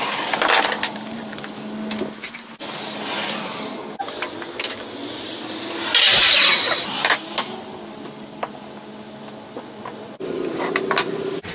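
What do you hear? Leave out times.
Workshop handling sounds from a series of short clips: wooden boards and tools knocked and set down.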